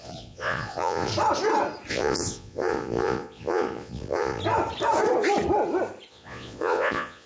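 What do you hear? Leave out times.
Dogs barking, yipping and whining in repeated bouts, with short pauses between them.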